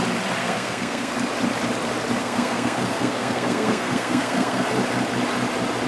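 Motorboat engine running steadily at low speed, a low even hum under a steady hiss of moving water.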